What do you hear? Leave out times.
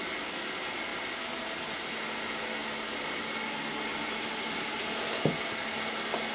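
ILIFE V5S robot vacuum running on max suction: a steady whir with a constant hum.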